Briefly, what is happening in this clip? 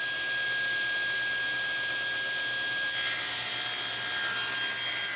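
Table saw switched on.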